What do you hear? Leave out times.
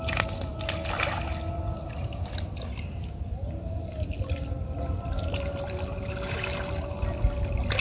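Pond water sloshing and trickling as a cast net is hauled in through the shallows.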